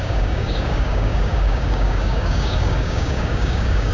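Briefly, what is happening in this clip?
Outdoor shoreline ambience.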